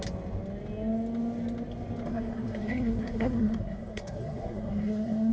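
Lundberg loader's diesel engine working under load as its front plough pushes snow, revving up about a second in, easing near four seconds and revving up again near the end. Scattered short clicks and knocks sound over the engine.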